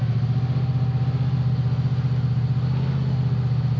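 Jeep Grand Cherokee's 4.7-litre V8 running steadily at low revs, with no revving, and a faint steady whine above the engine note.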